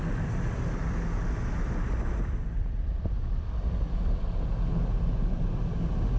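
Steady low rumble of road and engine noise heard inside a moving car, with a hiss of wind and tyre noise that eases about two and a half seconds in.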